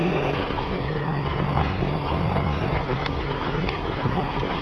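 Rain hitting the windshield and body of a moving car, heard from inside the cabin over a steady rumble of road and engine noise, with a few sharper drop hits standing out.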